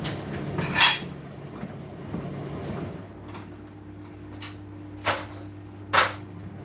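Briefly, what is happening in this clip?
Indesit IDC8T3 condenser tumble dryer running mid-cycle: a steady motor and fan hum with irregular knocks and clinks as the load tumbles against the drum.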